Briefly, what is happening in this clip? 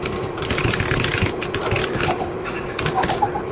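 Typing on a new Royal Kludge mechanical keyboard.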